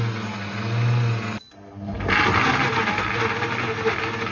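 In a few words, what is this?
blender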